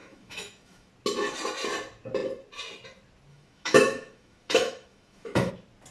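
Pots, dishes and utensils being handled: a series of scattered clinks and knocks, with a longer rattle about a second in and the loudest knock about three and a half seconds in.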